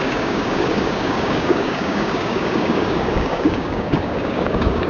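Fast water rushing and splashing over rocks in a shallow stream riffle, a steady wash. A few low thumps sound in the last couple of seconds.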